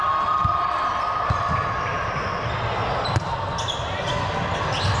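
Ball-game sounds on a hard gym floor: repeated ball thuds and bounces, one sharp smack about three seconds in, and short high shoe squeaks near the end.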